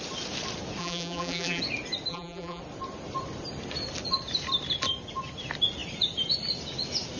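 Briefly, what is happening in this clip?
Forest bird chorus.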